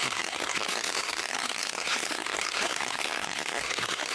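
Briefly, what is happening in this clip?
A string of firecrackers (a firecracker mat) going off on the ground: a fast, unbroken rattle of small sharp bangs, described as shrill and quick.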